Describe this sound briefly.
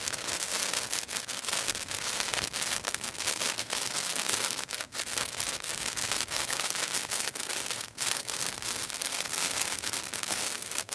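15 cm colour sparklers burning with a steady fizzing, crackling hiss, broken by a few short gaps.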